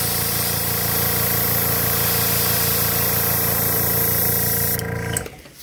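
Iwata airbrush spraying paint: a steady hiss of air with a low, even hum beneath it, both cutting off about four and a half seconds in.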